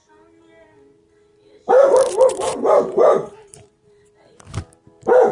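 A small dog barking in quick runs of high, pitch-bending barks, one run about one and a half seconds in and another near the end. A single knock sounds about four and a half seconds in.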